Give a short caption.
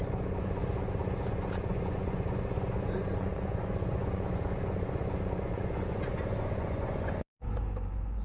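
A loud, steady machine noise with a fast flutter, like an engine running close by. After a sudden cut, a low steady hum with scattered sharp metallic clicks of hand tools on the truck's engine fittings.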